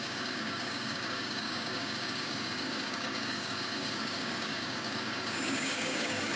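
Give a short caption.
Boxford lathe running with the chuck spinning the blank.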